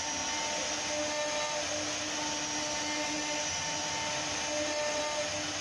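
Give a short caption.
CNC router's high-speed spindle running steadily while its bit mills a relief carving into a wooden panel.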